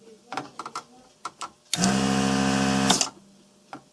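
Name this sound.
desoldering pump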